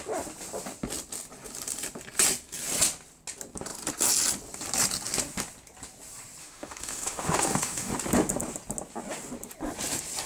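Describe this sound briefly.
Wrapping paper rustling and crinkling in irregular bursts as a cardboard toy box is pulled out and handled, with a few sharp knocks of the box.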